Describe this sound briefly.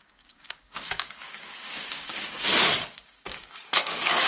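Loose old paper sheets rustling and crinkling as they are handled and shuffled, with scattered knocks and clatters of things being picked up, including a tape reel and its box. The sounds come in irregular spurts with quiet gaps between them.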